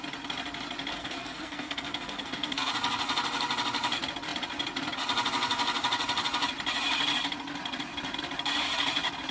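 Powered roller-type cable stripping machine running with a steady hum, a harsher, higher rasp coming and going in stretches of a second or two as insulated cable is pushed through its rollers.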